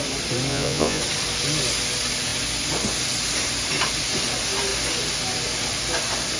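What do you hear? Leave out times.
Kobe beef steak sizzling steadily on a hot teppanyaki griddle, with a few sharp metal clicks of a spatula and fork against the steel plate.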